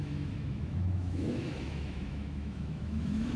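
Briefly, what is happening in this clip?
Supercar engines pulling away in a parking garage. They run at low revs.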